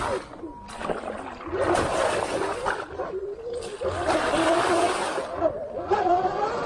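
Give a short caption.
Sur-Ron electric dirt bike's motor whining, its pitch gliding up and down with the throttle. Several bursts of rushing noise come and go over it.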